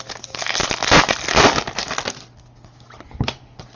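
A trading-card pack wrapper being torn open and crinkled by hand: about two seconds of crackling and rustling, then a single light click.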